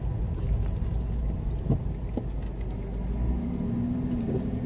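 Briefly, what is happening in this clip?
Car engine and road rumble heard from inside the cabin as the car drives on a snow-covered road.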